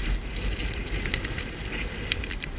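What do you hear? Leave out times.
Wind buffeting the camera microphone as a low rumble.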